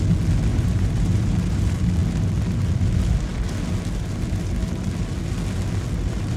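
Heavy rain pelting a car's roof and windshield, heard from inside the moving car, over a steady low rumble of engine and road noise. It eases slightly about halfway.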